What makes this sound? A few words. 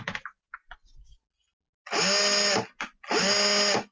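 cordless drill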